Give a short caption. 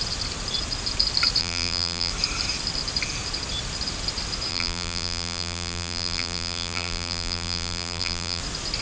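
Outdoor riverbank ambience: a steady, high-pitched, rapidly flickering chirring, with scattered short chirps and ticks over it.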